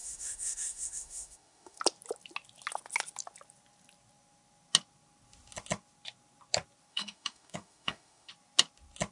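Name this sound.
heat gun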